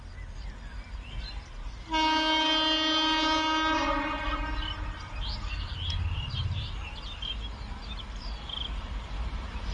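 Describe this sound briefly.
WAP-7 electric locomotive's air horn sounding on one steady note.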